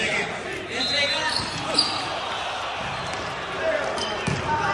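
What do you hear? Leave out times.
A basketball bouncing on the hard floor of an indoor gym as it is dribbled and played, with players' voices calling out around it.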